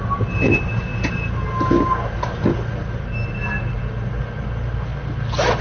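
A quiet room with a low steady hum and a few soft taps, the first three within about three seconds: tarot cards being handled and laid on a table.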